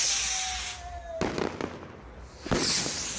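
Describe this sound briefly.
Fireworks going off.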